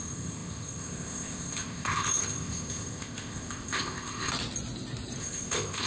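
A dog's metal collar tag jingling and clinking in short bursts as the dog moves, loudest about two seconds in and again near the end. A faint steady low hum lies underneath.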